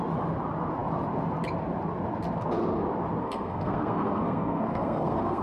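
Steady low outdoor rumble with a few sharp clicks and a louder knock about two and a half seconds in. Near the end a handheld butane torch starts hissing again.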